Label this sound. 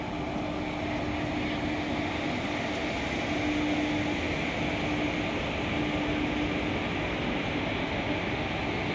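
train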